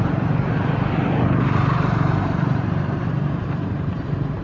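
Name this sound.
engine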